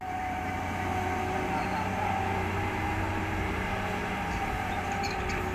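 Steady drone of heavy port cargo-handling machinery, a harbour crane working a clamshell grab bucket, with a constant low hum and several steady tones above it.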